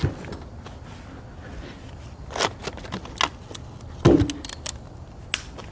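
Hand tools being handled: a few scattered sharp clicks and knocks, the loudest just past four seconds in.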